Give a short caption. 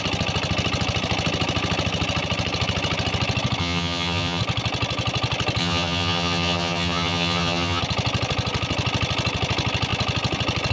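Pump engine running steadily at a constant speed, driving high-pressure hoses that jet water onto the sand, with the spray hissing alongside.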